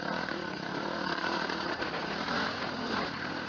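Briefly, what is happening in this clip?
Quad bike engine running and revving as it rides over a rough forest track, with clatter from the bumpy ride.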